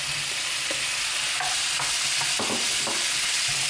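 Parboiled potato pieces sizzling as they fry in hot chorizo fat in a non-stick frying pan, the sizzle growing a little louder as more go in. A few short knocks and scrapes of a spatula against the bowl and pan come from about one and a half seconds in.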